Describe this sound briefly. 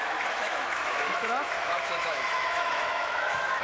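Indoor futsal game in a reverberant sports hall: children's voices shouting and calling throughout, with the ball being kicked and bouncing on the hard court floor.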